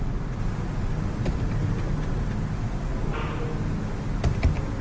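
A few computer keyboard keys clicking sharply, twice close together near the end, over a steady low background hum.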